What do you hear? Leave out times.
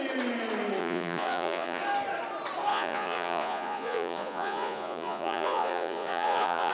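Several men's voices shouting and calling over one another during a football match, with no single clear speaker.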